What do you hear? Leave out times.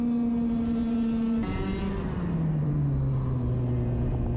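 Racing kart's two-stroke engine at high revs, heard from on board the kart. The pitch holds steady on the straights, dips and climbs again through the corners, and jumps suddenly several times.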